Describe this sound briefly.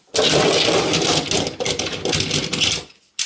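Handling and rummaging noise: irregular knocks, clicks and rubbing.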